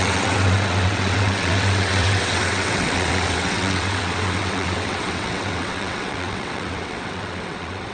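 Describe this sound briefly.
British Rail Class 150 Sprinter diesel multiple unit (three-car 150001) pulling out past the platform: a low underfloor diesel engine drone with wheel-on-rail noise.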